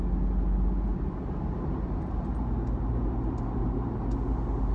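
Cabin noise of a 2017 Toyota 4Runner TRD Off-Road on aggressive mud-terrain tyres, accelerating toward highway speed. It is a steady low tyre drone and road rumble, with the engine running under it.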